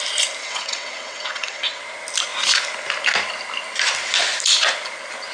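A person chewing a mouthful of spaghetti: faint, wet mouth clicks, scattered and irregular, coming more often in the second half.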